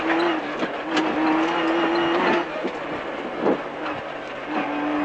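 Peugeot 206 RC rally car's 2.0-litre four-cylinder engine heard from inside the cabin at speed, holding a steady note, easing off a little before two and a half seconds in and pulling again from about four and a half seconds in. Tyre and road noise from the loose track runs underneath, with a few short knocks.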